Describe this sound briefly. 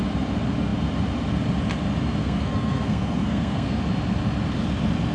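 Excavator's diesel engine running steadily, a low even rumble, with a couple of faint clicks.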